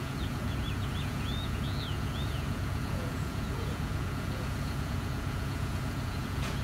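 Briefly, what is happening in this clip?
Hyundai 140 excavator's diesel engine idling steadily, with small birds chirping now and then.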